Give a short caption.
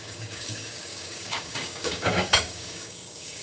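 Dishwashing at a stainless-steel kitchen sink: tap water running steadily into an oval wash basin, with scattered clinks and knocks of dishes.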